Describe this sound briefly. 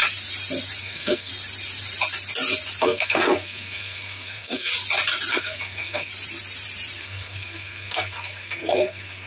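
Metal ladle scraping and clinking against an iron kadhai as fried jackfruit pieces are scooped out of hot oil: scattered short scrapes and taps, over a faint sizzle of the oil.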